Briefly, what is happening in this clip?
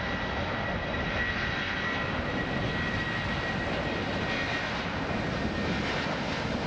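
Airbus A330 twin jet engines running at high power as the airliner rolls fast down a wet runway.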